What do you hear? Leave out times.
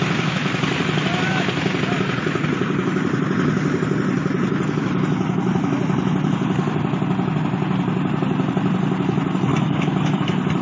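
Engine of construction machinery running steadily with an even low hum.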